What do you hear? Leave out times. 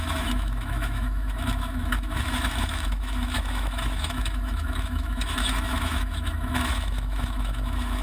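Mitsubishi Lancer Evolution IX rally car at speed on a dirt road, heard from inside the cabin: its turbocharged four-cylinder engine running under a steady, heavy rumble of tyre and road noise.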